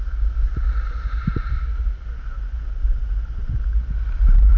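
Wind buffeting an action camera's microphone while skiing down a groomed piste, with the steady hiss of skis running over the snow. The wind rumble grows louder near the end as speed picks up.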